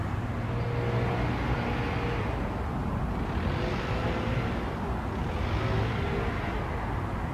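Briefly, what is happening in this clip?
Distant road traffic: a steady low rumble with a few vehicles swelling past and fading away.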